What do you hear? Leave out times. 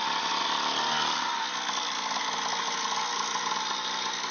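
Small 49cc two-stroke mini dirt bike engine running at a steady pitch under throttle.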